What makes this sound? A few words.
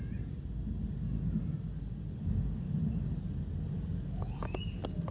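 pruning scissors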